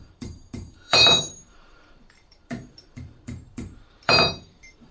Wdzydzki Park Krajobrazowy, Kościerzyna, Polska - Wyrabianie podków
Dźwięk nagrany w Muzeum Kaszubskim Parku Etnograficznym w ramach projektu : "Dźwiękohistorie. Badania nad pamięcią dźwiękową Kaszubów".
14 June, 12:37